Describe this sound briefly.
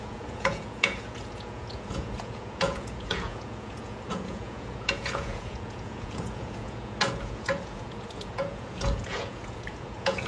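Wooden spatula stirring a thick, saucy chicken curry in a pan, with wet squelching of the coconut-milk sauce and irregular knocks and scrapes against the pan.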